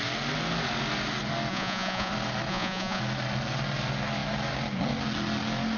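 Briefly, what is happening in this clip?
Two monster trucks' engines running at the line.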